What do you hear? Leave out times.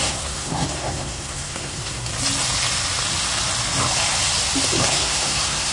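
Onions, masala paste and raw chicken pieces sizzling in hot oil in a metal kadai, with a metal ladle scraping as it stirs.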